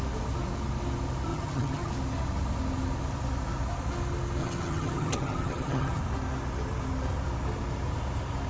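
Cessna 170B's six-cylinder Continental engine and propeller running steadily, heard inside the cabin on final approach, with one sharp click about five seconds in.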